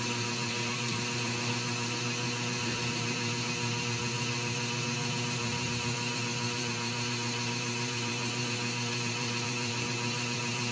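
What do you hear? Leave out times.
Steady electrical hum made of several fixed tones over a faint hiss, unchanging throughout.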